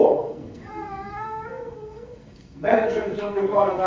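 A man's preaching voice, broken in the middle by a quieter, high, drawn-out vocal sound lasting about a second and a half; then the preaching resumes.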